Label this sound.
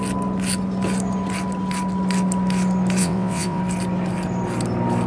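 threaded fitting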